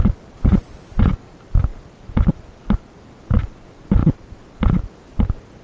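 Footsteps of a person walking at an even pace on gravel and broken concrete, about twelve steps, a little under two a second.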